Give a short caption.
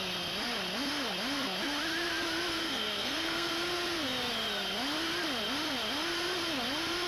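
SH PT21-P3 .21 nitro glow engine of a 1/8 buggy revving up and down in repeated throttle blips.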